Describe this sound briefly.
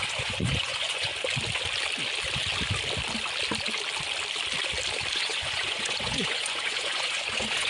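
Shallow muddy water trickling steadily through a small channel, with hands splashing and squelching in the wet mud.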